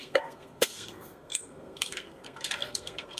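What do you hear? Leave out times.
Steel sheet being worked through a hand-cranked slip roll machine to form a muffler shell: irregular metallic clanks and rattles of the sheet against the rollers and frame.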